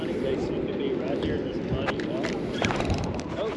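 Spinning reel being cranked during a lure retrieve, with a few light clicks, under steady wind and water noise and faint voices.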